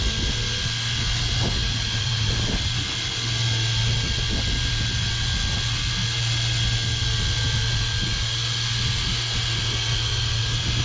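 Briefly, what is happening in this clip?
A small fishing boat's engine running steadily under way.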